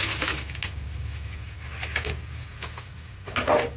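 Dry wooden sticks rustling and clacking as they are pulled from a bundle and laid into a small sheet-metal wood-burning stove: a few sharp clacks and short scrapes, the loudest cluster about three seconds in.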